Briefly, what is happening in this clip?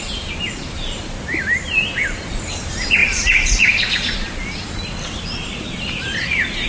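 Small birds chirping and singing in short, quick notes that rise and fall, over a faint steady low background noise.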